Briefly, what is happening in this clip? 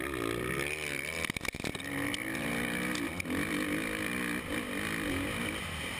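Motocross bike engine heard through a helmet camera, revving up and down again and again as the rider works the throttle and gears around the track.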